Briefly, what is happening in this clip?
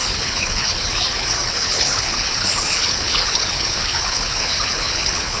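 Steady outdoor background hiss, strongest high up.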